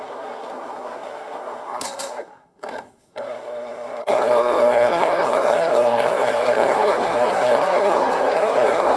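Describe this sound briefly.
Black + Decker electric citrus juicer's motor spinning the reamer as an orange half is pressed down onto it.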